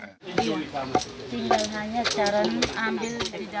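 Two sharp knocks about half a second apart near the start, then several women's voices talking quietly in the background.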